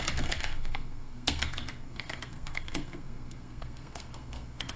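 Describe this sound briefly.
Typing on a computer keyboard in bursts of rapid keystrokes.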